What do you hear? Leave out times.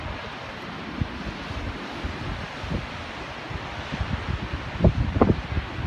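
Wind buffeting the microphone in irregular gusts over a steady rush of ocean surf breaking below.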